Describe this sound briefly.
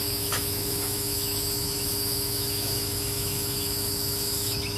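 Handheld plasma cutter cutting through steel plate: a steady hiss with a high, even whine.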